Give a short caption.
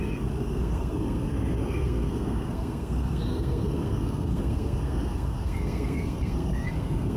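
Outdoor background with a steady low rumble and scattered faint, short bird chirps.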